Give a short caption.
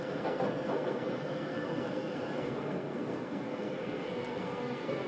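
JR Kyushu 303 series electric train heard from inside a motor car: a Hitachi IGBT VVVF inverter and traction motors whine in several thin tones over rumbling wheel and track noise. The tones drift slowly lower in pitch.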